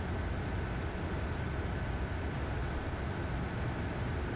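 Steady cockpit noise of an Embraer Phenom 300 light jet in a climb: an even rush of airflow and engine hum, with a faint steady high tone running through it.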